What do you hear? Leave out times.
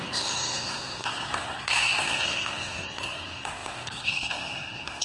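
Table tennis rally.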